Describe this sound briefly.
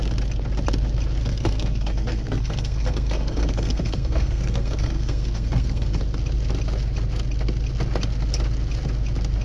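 Steady rain falling, with many small drops pattering.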